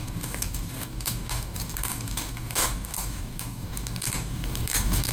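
Scattered light clicks and plastic crinkling as tiny resin diamond-painting drills are slid off a plastic tray back into a small plastic bag.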